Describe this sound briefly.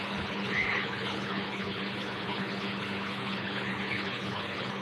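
Steady mechanical hum with a low, even drone, like an electric appliance running in a small room.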